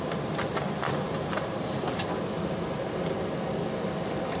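Steady low mechanical hum of the room, like an air conditioner or fan, with one light click about a second in.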